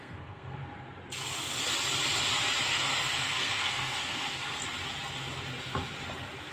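Rice-flour pitha batter poured from a ladle into hot oil in an aluminium kadai, the oil sizzling loudly. The sizzle starts suddenly about a second in and slowly fades.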